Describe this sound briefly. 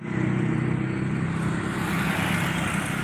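Truck engine running and road noise heard from inside the moving cab.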